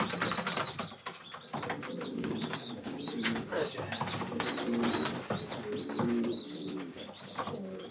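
Domestic pigeons cooing in a loft, with repeated short, high arching notes and scattered flapping and scuffling as birds are caught by hand.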